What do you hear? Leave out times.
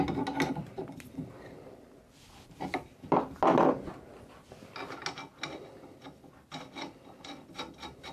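Brass pipe fittings being screwed together and turned with an adjustable spanner.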